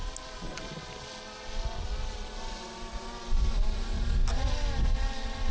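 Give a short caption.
DJI Mini 3 Pro drone's propellers buzzing with a high whine whose pitch wavers up and down as it hovers and descends. Low rumbling gusts come and go.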